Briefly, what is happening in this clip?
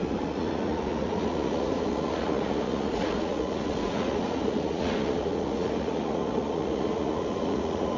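London Underground tube train pulling out of a platform.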